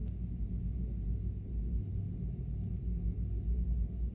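Steady low rumble with a faint hum, and one faint click about a third of a second in.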